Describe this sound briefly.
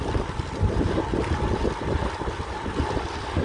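Wind buffeting the microphone of a camera riding along on a road bike, an uneven, gusty rumble, mixed with the rolling noise of the bike on asphalt.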